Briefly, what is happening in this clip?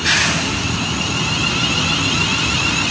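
Class 350 Desiro electric multiple unit passing through at speed.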